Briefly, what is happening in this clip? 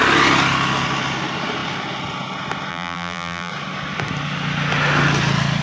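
Road traffic on a wet road.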